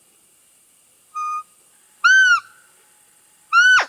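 Roe deer call blown in short squeaky peeps imitating a roe doe: a faint flat peep, then two loud peeps that rise and fall in pitch, about a second and a half apart.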